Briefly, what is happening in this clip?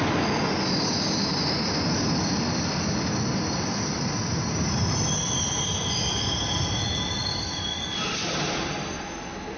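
Light-rail Stadtbahn train entering an underground station and braking.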